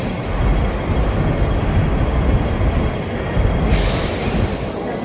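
Hong Kong double-decker electric tram moving slowly along its street track: a low rumble of wheels on rail with a faint, thin wheel squeal that comes and goes. A brief hiss starts about three and a half seconds in.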